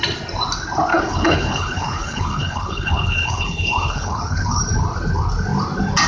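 Papri dough rounds frying in ghee in a pan, the oil bubbling and sizzling. Through most of it there is a steady rhythmic warbling pulse, about two and a half a second, that starts about a second in and stops just before the end.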